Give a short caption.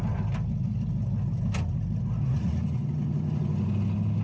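A Dodge Dakota's swapped-in 5.3 L LM7 V8 running under way, heard from inside the cab.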